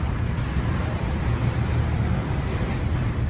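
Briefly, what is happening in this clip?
Automatic carpet washing machine running over a wet carpet: a dense, loud wash of water and machine noise.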